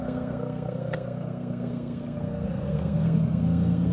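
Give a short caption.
ACA P-15 rotating siren sounding its attack signal, a steady low tone.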